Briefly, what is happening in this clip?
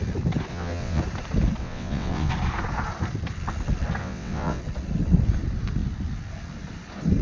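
Mountain bike descending a dirt singletrack, heard from the rider's helmet camera: tyres rolling over dirt, rocks and roots, with the bike rattling and knocking over the bumps.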